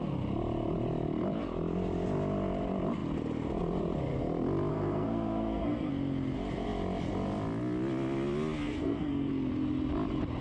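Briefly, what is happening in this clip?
Dirt bike engine under race throttle, revving up and down as the rider accelerates, backs off and shifts.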